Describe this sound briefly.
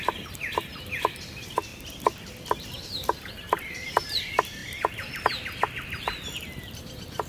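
Chef's knife chopping green onions on a wooden cutting board.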